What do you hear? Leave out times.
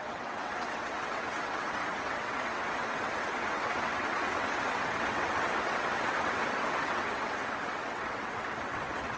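A large audience applauding.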